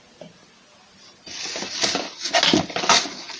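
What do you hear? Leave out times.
Wire whisk beating thick cake batter in a plastic bowl.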